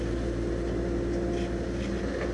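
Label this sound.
truck engine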